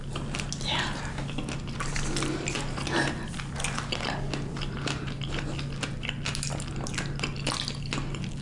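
Close-miked chewing of soft fruit: irregular wet clicks and smacking mouth sounds, with a few crisper bites.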